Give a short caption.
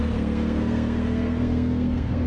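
Aprilia Dorsoduro 750's V-twin engine running under way, heard onboard, its note stepping up and down several times with the throttle.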